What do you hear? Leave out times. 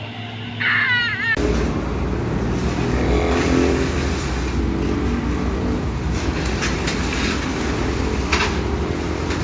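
Diesel engines of two hydraulic excavators running under load, a steady low rumble with a wavering hum.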